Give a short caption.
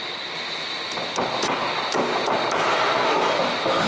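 Sharp knocks and clacks from jet ski engine parts being handled on a workbench.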